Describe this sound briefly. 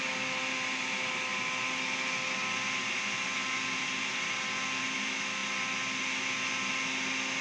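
Arno Power Max 1400 W blender running steadily, its motor whining as the blade churns a thick cake batter of tangerine, eggs, oil and sugar.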